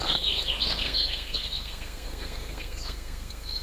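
Small birds chirping and twittering: a quick run of short, rising-and-falling high calls in the first second and a half, then fainter scattered calls over a steady faint high hiss.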